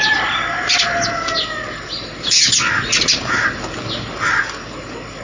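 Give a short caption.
A flock of house sparrows chirping: many short, sharp chirps in an irregular, overlapping stream.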